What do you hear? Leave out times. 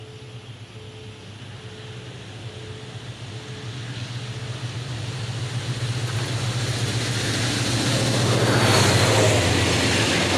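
A passenger train passing at speed.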